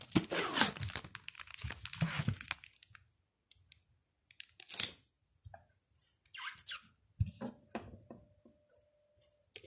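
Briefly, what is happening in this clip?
Small printed paper labels being handled, with irregular bursts of crinkling and tearing paper and a few short sharp crackles between quiet gaps.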